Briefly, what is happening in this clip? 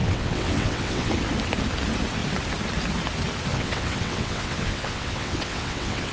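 Steady soft rain.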